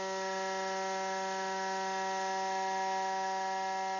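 Haas VM3 CNC mill taking a heavy dry adaptive cut in aluminium with a 1-inch Shear Hog cutter: a loud, steady, high-pitched whine from the spinning cutter that holds one pitch throughout.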